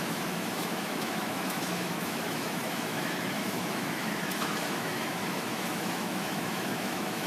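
Steady, even hiss-like background noise with no speech: the room tone of a meeting room.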